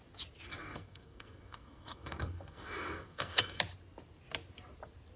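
A page of a hardcover picture book being turned by hand: a faint paper swish about halfway through, with a few light ticks and rustles of fingers handling the book.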